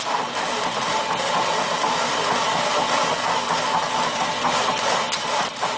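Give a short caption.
Pallet stretch-wrapping machine running: the load turns while stretch film feeds onto it, a steady mechanical noise dense with small clicks.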